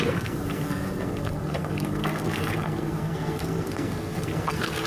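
Gear being handled on an inflatable pontoon boat in shallow water. There is one sharp knock just after the start and a few faint clicks later, over a steady low hum.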